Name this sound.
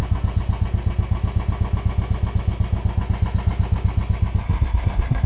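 motorcycle engine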